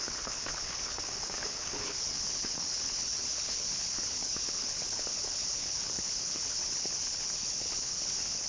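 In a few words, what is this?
insects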